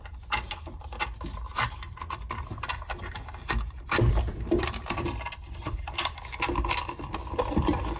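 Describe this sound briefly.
Plastic old-work electrical boxes being handled and pushed into drywall cutouts while a Romex cable is fed into one: scattered plastic clicks and knocks with rubbing and scraping between them.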